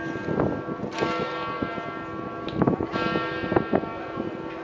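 Church bell tolling, struck about every two seconds, each stroke ringing on into the next, with a few short knocks in between.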